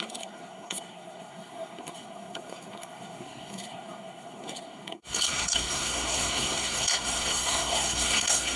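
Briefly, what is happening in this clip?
A knife cutting a slice of bread on a plastic cutting board, faint, with a few sharp taps of the blade.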